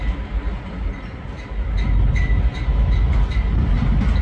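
Freight train of empty coal cars rolling past with a heavy low rumble. Wheels click repeatedly over the rail joints, and a faint steady high tone runs under it.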